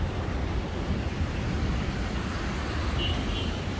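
Steady city traffic noise on a wet street, an even hiss with a low rumble. A brief faint high beep a little over three seconds in.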